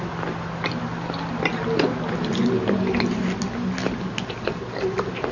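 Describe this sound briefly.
A person chewing a soft fruit chew candy close to the microphone, with a scatter of short clicks from the mouth.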